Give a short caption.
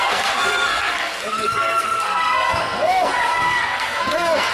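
Basketball game in a school gym: a ball bouncing on the hardwood court under the shouts and chatter of players and spectators.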